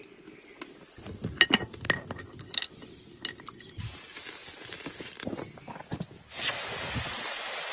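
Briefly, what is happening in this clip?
Clinks and knocks of metal cookware as an Afghan cauldron pressure cooker, its lid and the dishes are handled, with several short spells of hissing.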